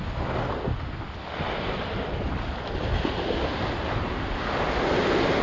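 Ocean surf breaking and washing up the beach, with wind buffeting the microphone. The wash swells louder twice, most strongly about two-thirds of the way through.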